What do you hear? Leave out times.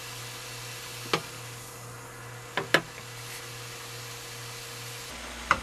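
Thickened chili-flake and soy-sauce glaze bubbling and sizzling in a nonstick frying pan, a steady soft hiss.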